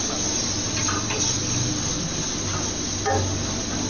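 Capsicum, onion and chicken frying in a pan with a steady sizzle while being stirred. A spoon knocks lightly against the pan a few times.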